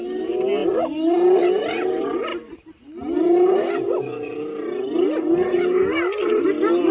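A clan of spotted hyenas calling over one another in a dense, loud chorus of wavering, gliding cries. The chorus breaks off briefly about two and a half seconds in.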